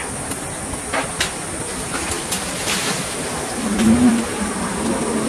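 Steady high-pitched insect drone of forest ambience, with a few faint sharp ticks of leaves and twigs and a brief louder low sound about three and a half seconds in.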